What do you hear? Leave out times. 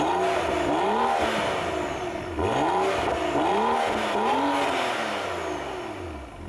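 BMW X6 with a tuned exhaust, its engine blipped over and over while parked.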